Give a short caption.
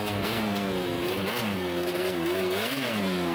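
Quad ATV engine heard up close from the rider's seat, revving up and down again and again as the throttle is worked on a sandy trail, with the machine rattling.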